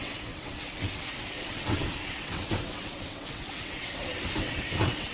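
Plastic-gloved hands mixing crushed cornflakes into whipped cream in a bowl, giving a few faint soft squishes and taps over a steady hiss and low hum of room noise.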